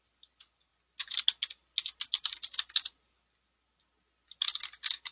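Typing on a computer keyboard: a few lone keystrokes, then a quick run of keystrokes about a second in lasting some two seconds, and another run starting near the end.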